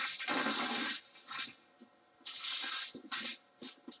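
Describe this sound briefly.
Small plastic bags of diamond painting drills crinkling and rustling as they are picked up and moved, in irregular bursts with quiet gaps.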